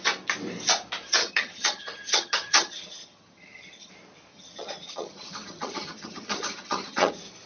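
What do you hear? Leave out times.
Folding knife blade shaving a block of wood in quick runs of short scraping cuts.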